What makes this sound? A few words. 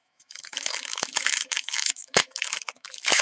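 card pack wrapper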